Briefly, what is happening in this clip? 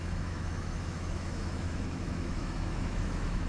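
Steady low engine hum of a motor vehicle, with a wash of street noise.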